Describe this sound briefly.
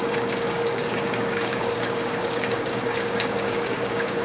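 Steady rain falling, with a constant low hum underneath.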